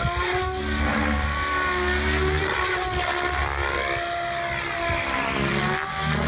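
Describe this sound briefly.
Radio-controlled model airplane's engine and propeller running in flight, its pitch rising and falling again and again as the throttle changes and the plane moves about. A few low rumbles come and go underneath.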